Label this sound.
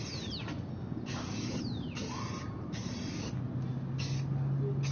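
spray can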